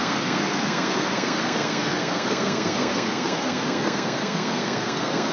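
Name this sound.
stream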